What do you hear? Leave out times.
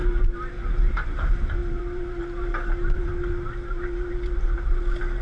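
Work boat's engine running steadily at sea.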